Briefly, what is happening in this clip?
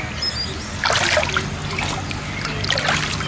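Shallow muddy water sloshing and splashing as hands grope along the bottom, with a few sharper splashes scattered through. Birds call throughout.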